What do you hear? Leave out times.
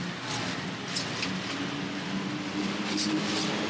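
Busy street ambience.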